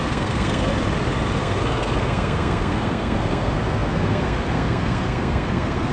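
Steady city traffic noise: a continuous low rumble of road traffic with no distinct events standing out.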